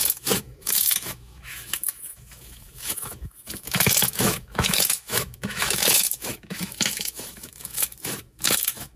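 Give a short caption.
Thick, glossy s'mores-scented slime being squished, folded and pressed by hand, with dense, irregular crackles and bubble pops as trapped air bursts from the inflated slime.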